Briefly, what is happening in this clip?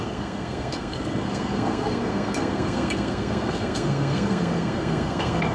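Glass wine bottles clinking against each other and the metal parts of a running bottle labeling machine.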